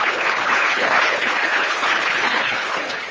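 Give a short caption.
Audience applauding.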